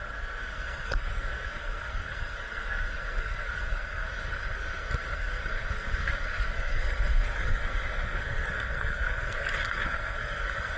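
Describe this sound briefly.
Fast-flowing river rushing over stones in a steady wash, with wind rumbling on the microphone and a couple of faint knocks.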